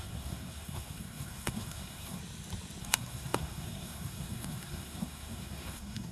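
Small campfire of dry sticks and bark, just lit and burning, giving faint crackling with a few sharp pops over a low steady rumble.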